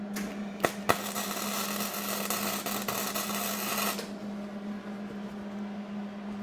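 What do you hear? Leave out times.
A Hobart Handler 190 MIG welder is switched on and hums steadily.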